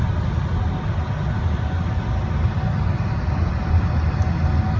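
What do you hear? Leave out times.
Vehicles driving through deep floodwater on a city street: a steady rush of running water mixed with engine noise.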